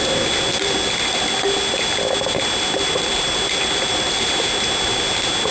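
Underwater sound picked up inside a camera housing: a steady hiss with a faint high whine, broken by scattered sharp clicks, with a short cluster of crackles about two seconds in.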